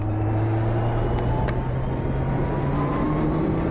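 Sport motorcycle engine running while riding in traffic. Its pitch rises slowly as the bike gathers speed, under steady rushing wind and road noise. A single sharp click comes about one and a half seconds in.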